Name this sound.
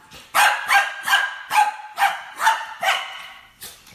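dog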